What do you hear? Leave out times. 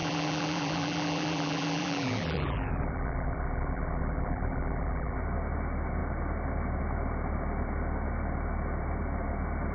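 1968 Wadkin overhead router cutting wood, its cutter throwing chips.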